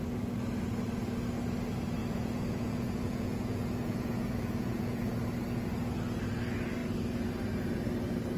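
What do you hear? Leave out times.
Piston engine and propeller of a single-engine light aircraft droning steadily in cruise, heard inside the cockpit as a loud, even hum.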